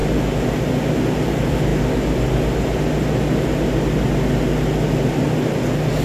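Steady low mechanical hum of fan-driven kitchen equipment, with an even hiss over it that does not change.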